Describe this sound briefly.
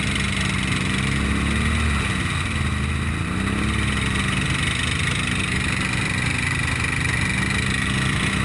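ATV engine idling steadily, its pitch wavering up and down at times.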